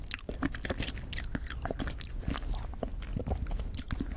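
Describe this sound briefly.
Close-miked chewing of pudding with chewy coconut jelly pieces: a steady, irregular run of wet mouth clicks and smacks.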